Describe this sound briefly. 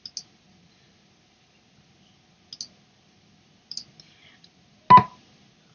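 iMovie voiceover recording countdown.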